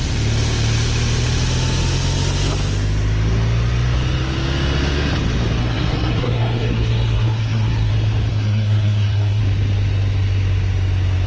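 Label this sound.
motorcycle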